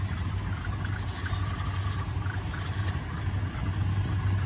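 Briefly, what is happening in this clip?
Engine of a tracked rice-sack carrier running steadily as the loaded carrier crawls forward.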